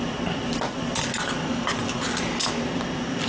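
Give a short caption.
Chopsticks clicking and tapping against plastic takeout trays while slices of braised pork trotter are picked up and folded into a leaf wrap. Scattered sharp clicks.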